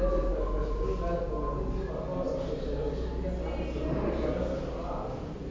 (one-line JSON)
{"title": "Siauliai, Lithuania, in the museum of chocolate", "date": "2014-10-06 18:20:00", "description": "chocolate museum, main room", "latitude": "55.93", "longitude": "23.31", "altitude": "128", "timezone": "Europe/Vilnius"}